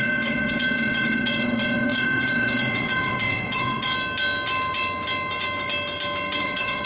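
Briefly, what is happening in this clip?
Railroad crossing warning bell ringing in a fast, steady rhythm while the gates are down and the lights are flashing, the signal that a train is approaching.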